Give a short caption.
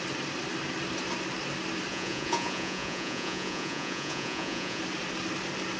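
Spaghetti sizzling steadily in a frying pan on a gas hob while being tossed with metal tongs, which click against the pan a few times.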